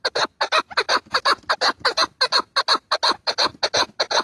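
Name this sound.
partridge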